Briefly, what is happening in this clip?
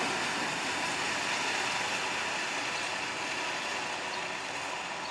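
Diesel train passing close through the station.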